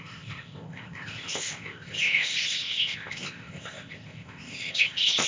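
Budgerigars in a breeding colony squawking and chattering, louder near the end, over a low steady hum. A few sharp clicks come about five seconds in.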